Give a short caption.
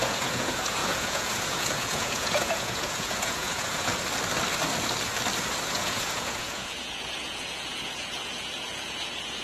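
Hail and heavy rain pelting down: a loud, dense hiss of countless small hits.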